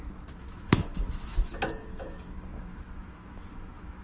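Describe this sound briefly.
Close handling noise of hands working wires and parts inside an air-conditioner condenser cabinet: a dense run of small clicks, rubs and scrapes of wire and metal, with a faint steady low hum underneath.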